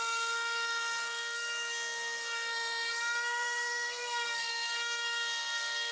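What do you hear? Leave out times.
Router with a binding cutter bit running with a steady high whine, cutting the binding channel into the wooden edge of a guitar body; the pitch shifts slightly now and then as the cut loads it.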